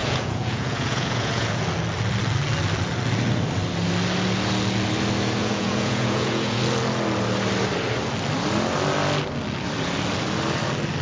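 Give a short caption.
Several demolition derby pickup trucks' engines revving hard at once, their pitch repeatedly rising and falling as the trucks push and ram one another.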